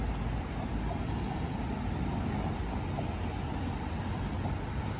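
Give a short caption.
Road traffic: a steady rumble of passing cars and heavier vehicles.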